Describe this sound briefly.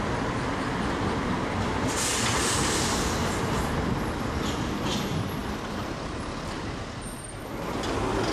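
Trams running on street tracks among city traffic: an ex-Basel Duewag tram passes close by.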